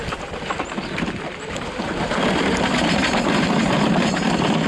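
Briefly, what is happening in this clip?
Riding noise on a three-wheeled electric chopper over a wet dirt track.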